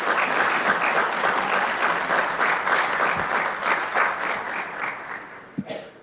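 Audience applauding, the clapping gradually dying away over about five seconds. A single thump sounds near the end.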